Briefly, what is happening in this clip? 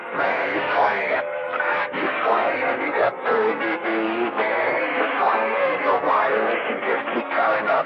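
A man's voice coming through a CB radio receiver on channel 28, carried in on long-distance skip: narrow-band and hard to make out.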